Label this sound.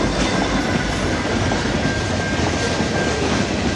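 freight train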